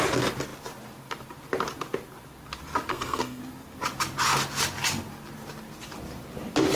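Plastic Blu-ray cases and a cardboard slipcover being handled: irregular rustles, light scrapes and small clicks as a case is slid into its slipcover.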